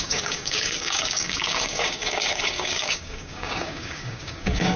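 Water being poured into a pan of thick cooked mung dal, a steady pour that stops about three seconds in. A sharp knock near the end.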